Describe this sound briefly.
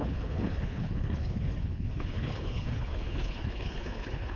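Wind buffeting the microphone of a camera on a mountain bike descending a downhill trail, over tyre noise on dirt and scattered knocks and rattles from the bumps.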